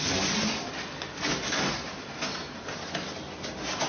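Cardboard box being handled and its flaps folded over: a scraping rustle at first, then two loud cardboard scuffs about one and a half seconds in, with lighter rustles after.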